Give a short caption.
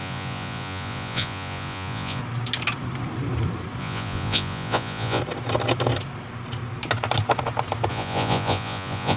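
Irregular light clicks and taps of pliers, a screwdriver and small metal parts as an old power transformer is disconnected and unscrewed from its metal mounting plate.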